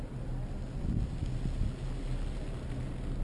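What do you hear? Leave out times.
Riding noise from a camera mounted on a bicycle: a steady low rumble of wind and tyres on the street.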